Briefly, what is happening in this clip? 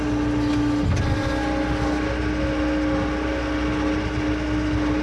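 John Deere 326E skid steer loader's diesel engine running with a steady, even hum throughout.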